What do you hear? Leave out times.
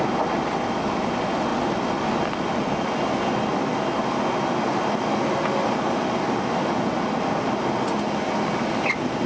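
Steady rushing noise inside the cockpit of an Airbus A340-300 climbing out after takeoff: airflow over the nose and engine noise.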